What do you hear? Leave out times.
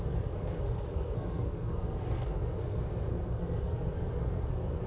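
Steady low rumbling background noise, like a fan or machine running, with a few faint light ticks.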